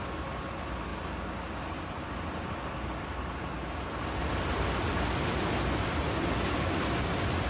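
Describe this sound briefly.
Steady rushing of wind and sea at open water.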